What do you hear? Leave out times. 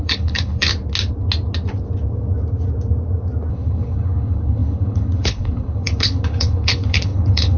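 Small antler pressure flaker pressing flakes off the edge of a Flint Ridge flint biface: sharp clicks and snaps of stone in scattered clusters, with gaps between them, over a steady low hum.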